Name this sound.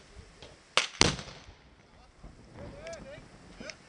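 gunshot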